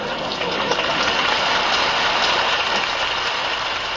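Congregation applauding, many hands clapping in a dense patter that slowly fades toward the end.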